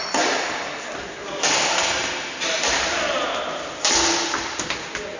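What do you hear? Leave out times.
Badminton rackets striking a shuttlecock in a rally.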